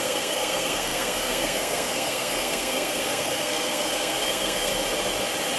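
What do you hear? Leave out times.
Electric hand mixer running steadily, its beaters whipping cream in a metal bowl.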